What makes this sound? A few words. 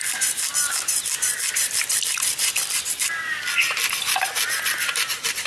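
knife scraping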